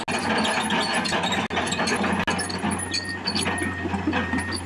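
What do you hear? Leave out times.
Komatsu PC220 hydraulic excavator working, its diesel engine running steadily under metallic squealing and clanking from its steel tracks and moving parts.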